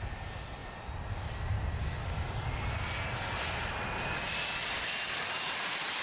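Radio-controlled model jet's turbine engine whining during a takeoff roll. Its high whine rises slowly in pitch, and the rush grows louder from about four and a half seconds in.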